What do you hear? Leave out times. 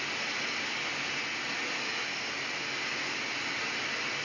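Loud, steady din of bottling-plant machinery: an even, unbroken rushing noise, strongest in the upper-middle range, with no change in level.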